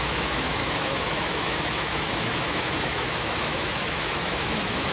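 Steady rushing of running water, an even hiss with no separate sounds standing out.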